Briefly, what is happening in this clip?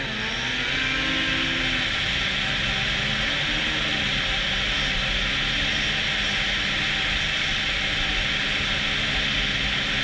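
Snowmobile engine running at low speed.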